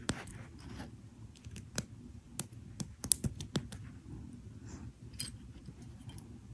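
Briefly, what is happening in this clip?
LEGO Technic plastic parts clicking as pins are pushed into beams and pieces are handled: irregular small sharp clicks over a low steady room hum.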